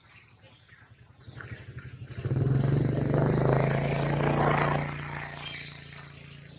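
A passing motor vehicle's engine: a steady engine hum swells up about two seconds in, holds for a couple of seconds, then fades away.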